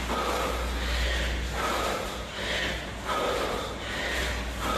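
A person breathing hard and fast in short noisy puffs, about one every three-quarters of a second, out of breath from exercise. A faint steady low hum lies beneath.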